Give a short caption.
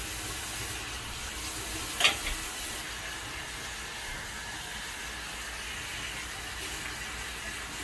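Food cooking on an electric coil stove, hissing and sizzling steadily as steam rises from the pot.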